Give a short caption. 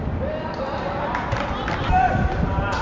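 Voices shouting across an outdoor football pitch during play.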